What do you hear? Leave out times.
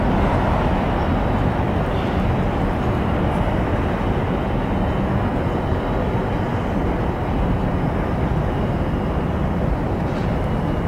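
Steady low rumble of outdoor city background noise, with no distinct events standing out.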